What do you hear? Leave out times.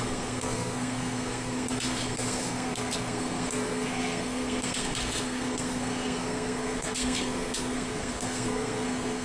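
Irregular clicks of a computer keyboard and mouse as objects are cloned and moved in 3D modelling software, over a steady low hum.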